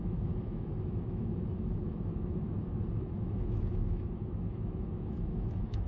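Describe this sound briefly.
Steady low rumble of a car's tyres and engine while driving on a highway, heard from inside the car.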